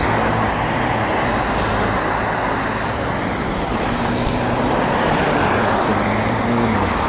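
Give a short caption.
Steady road traffic: passing car and motor engines over a constant background rumble.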